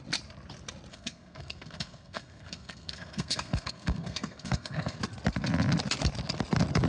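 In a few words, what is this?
camera handling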